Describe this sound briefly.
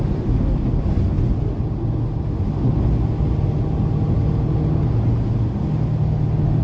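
Cummins ISL9 diesel engine of a New Flyer Xcelsior XD40 transit bus idling steadily, a low hum with a faint higher whine above it, with no HVAC running.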